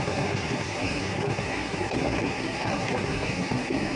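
TIG welding on thin stainless pipe: steady rushing noise, with a short arc tack at the start and a few light clicks and taps as the pipe is handled.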